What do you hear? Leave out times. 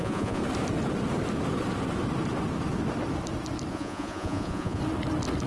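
Wind rushing over the camera microphone and a Carraro Big 827 mountain bike's tyres humming steadily on a concrete road during a fast downhill run, with small rattles and ticks from bumps in the surface.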